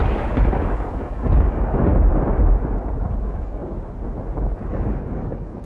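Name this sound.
rumble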